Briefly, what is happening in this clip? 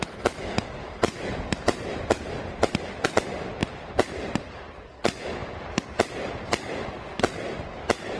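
A 30-shot, 500-gram consumer fireworks cake firing.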